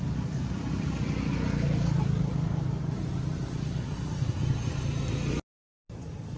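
Steady low rumble of outdoor background noise. It cuts out completely for about half a second about five and a half seconds in, then comes back quieter.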